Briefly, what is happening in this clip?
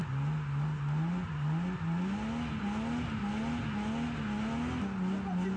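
A drift car's engine heard from inside the cabin, its revs climbing and dropping again and again as the throttle is worked through a slide.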